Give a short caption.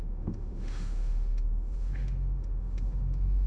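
Steady low rumble of a car's engine and road noise heard from inside the cabin while driving, with faint scattered ticks.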